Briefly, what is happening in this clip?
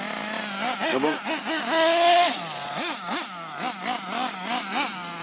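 Losi nitro RC buggy's small two-stroke glow engine running hard, its pitch rising and falling over and over as the throttle is worked.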